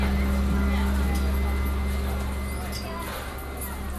竹北公有零售市場, Zhubei City - Walking in the traditional market
Small market, alley, Walking in the traditional market